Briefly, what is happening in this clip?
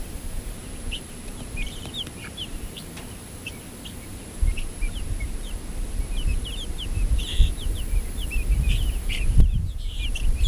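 Young chickens peeping over and over in short, high chirps, over a low rumble that swells and fades.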